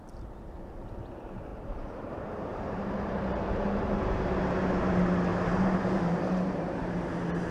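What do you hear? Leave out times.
GB Railfreight Class 66 diesel locomotive passing under power with a train of box wagons.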